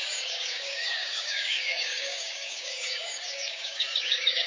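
A dense chorus of many birds chirping and twittering, with a rapid trill near the end.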